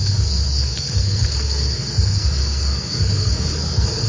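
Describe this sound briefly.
Insects chirring in one steady, high-pitched drone, over a fluctuating low rumble of wind on the microphone, with a few faint ticks.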